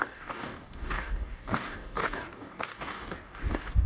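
Footsteps on a gravel path, about two steps a second.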